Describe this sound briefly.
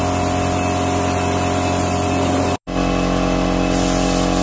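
Gravity-feed air spray gun hissing as it sprays paint, with a steady hum underneath.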